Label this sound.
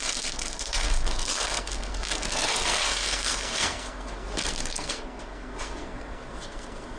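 foil wrapper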